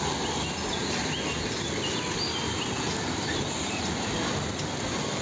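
Steady rumble of road traffic as a Mitsubishi Fuso crane truck and motorcycles drive past.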